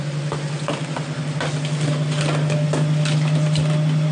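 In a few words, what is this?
plastic balls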